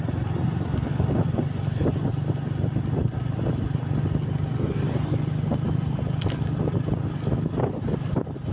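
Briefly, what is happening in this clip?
Motorcycle engine running steadily at cruising speed, heard under loud wind rush and buffeting on the microphone.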